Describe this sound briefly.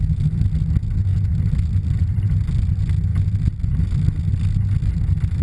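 Piper PA-28-161 Warrior III's 160 hp Lycoming O-320 piston engine and propeller running steadily at low power as the aircraft taxis, heard from inside the cabin as an even, loud low rumble.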